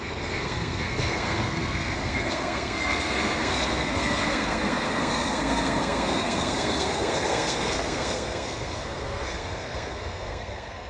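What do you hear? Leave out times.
Airbus A320-family jet airliner on final approach with gear down.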